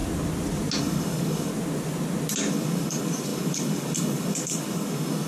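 Small metallic clicks from an Allen key working a screw in a bandsaw roller guide assembly and the steel guide parts knocking together as the guide is loosened from its post. The clicks are light and scattered, about eight in all, the sharpest about two and a half seconds in, over a faint steady hum.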